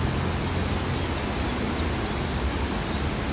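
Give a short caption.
Small birds chirping in many short, high notes over a steady low rumble and hiss of distant road traffic.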